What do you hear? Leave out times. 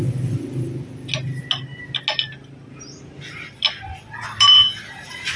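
Metal clinks and taps from handling a resurfaced flywheel at a lathe.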